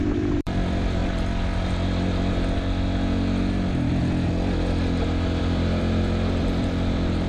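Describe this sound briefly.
Motorcycle engine running under way, its pitch rising and falling with throttle and gear changes, over wind and road noise.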